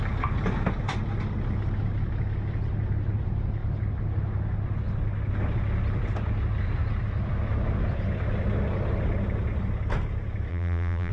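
A vehicle engine idling steadily, a low even hum, with a few faint clicks over it.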